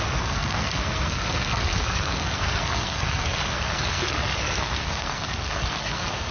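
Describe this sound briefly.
Storm overwash: seawater rushing in a shallow, fast, churning flow across a barrier-island beach toward the bay, a steady rushing noise.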